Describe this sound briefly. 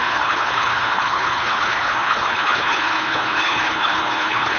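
Steady rushing noise of rain and floodwater as cars drive through flooded streets.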